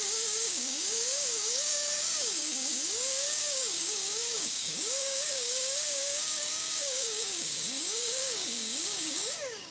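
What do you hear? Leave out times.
Right-angle air die grinder with an abrasive disc grinding a cast vise part: a loud, steady air hiss with a motor whine whose pitch repeatedly sags and recovers as the disc is pressed into the work.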